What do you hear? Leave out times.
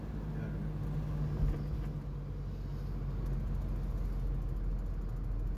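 Car engine and road noise heard from inside the cabin, a steady low rumble with an engine hum.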